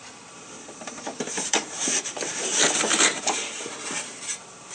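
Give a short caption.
Handling of a Reese Universal electric contact grill: irregular knocks, clicks and rubbing of its plastic housing and hinged grill plates as it is turned over, set down and its lid opened.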